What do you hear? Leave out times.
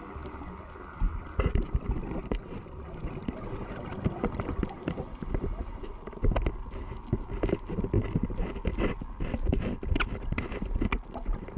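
Underwater sound of a scuba dive, muffled by the camera's waterproof housing: a steady low hiss.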